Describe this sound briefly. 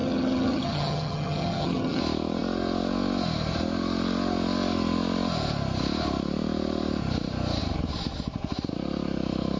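2010 Yamaha WR250R's 250 cc single-cylinder four-stroke engine under way on a dirt trail, its pitch rising and falling as the throttle is worked.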